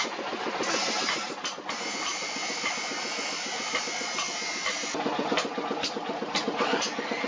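Forge air blower running steadily with a rushing hiss, with a few short sharp metallic clicks scattered through as the hot blade is handled on the anvil.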